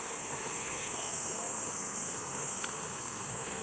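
A steady, high-pitched insect chorus buzzing without a break.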